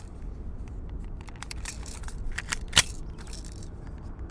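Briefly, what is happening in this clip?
Airsoft Beretta M92FS pistol being worked by hand, giving sharp mechanical clicks and snaps.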